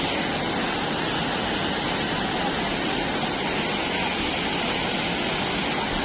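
Water spilling over a low stepped weir below a dam: a steady, even rush.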